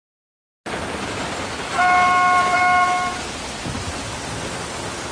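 Steady rain begins about half a second in, then a car horn sounds, held for about a second and a half with a brief stutter, over the rain.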